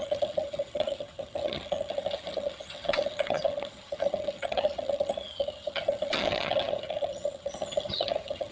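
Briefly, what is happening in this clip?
Rattling and scuffing as a ram shifts in a metal sheep chute while a marking harness is strapped onto it.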